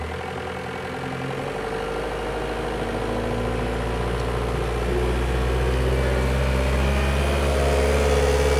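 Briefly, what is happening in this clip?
Caterpillar 906H compact wheel loader's diesel engine running as the machine drives about and works its bucket, the revs rising and falling.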